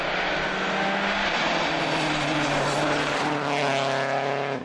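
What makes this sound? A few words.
rally car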